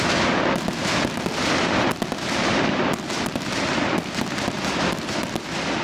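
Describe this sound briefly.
Aerial fireworks display.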